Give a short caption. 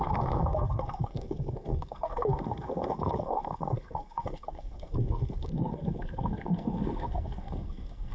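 Muffled underwater water noise picked up through a GoPro action camera's waterproof housing: an irregular low rumbling and gurgling of moving water, with a few sharp clicks.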